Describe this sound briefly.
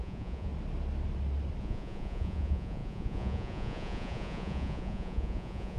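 Twin MAN V8 diesel engines driving Marine Jet Power 350X waterjets at speed: a deep, steady drone under the rush of the jet wake and wind buffeting the microphone.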